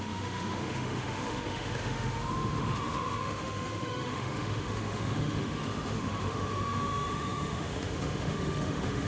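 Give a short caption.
1958 Hoovermatic 3174 twin-tub washing machine running its spinner with a load of wet clothes while its pump sends the water out through the drain hose, with the pump belt slipping.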